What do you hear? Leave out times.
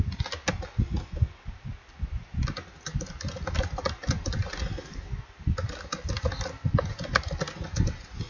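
Typing on a computer keyboard: quick, irregular keystrokes that go on steadily, with a few short pauses.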